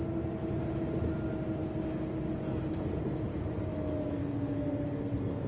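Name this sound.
bus engine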